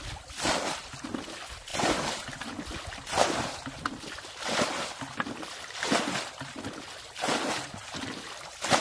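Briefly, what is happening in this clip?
Muddy water being bailed by hand with plastic buckets.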